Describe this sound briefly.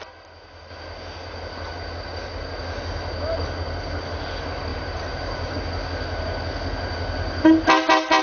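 Diesel freight locomotive's horn sounding repeatedly.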